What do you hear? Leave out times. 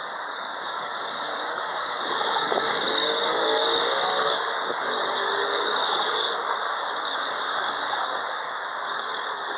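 Street ambience at night with a vehicle passing below.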